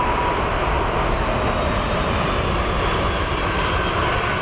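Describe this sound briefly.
Airbus A380's four turbofan engines at take-off thrust as the airliner lifts off and climbs out.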